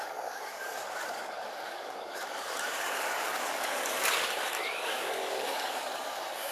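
Two Heng Long radio-controlled model tanks, a Tiger I and a Panther, driving on asphalt: a steady whirring of their small electric drive motors and plastic tracks, swelling about two and a half seconds in as they come close, with a sharp click about four seconds in.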